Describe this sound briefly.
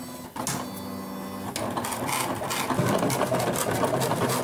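Silhouette cutting plotter cutting reflective heat-transfer film. Its motors whine at changing pitches, with clicks, as the blade carriage and rollers move.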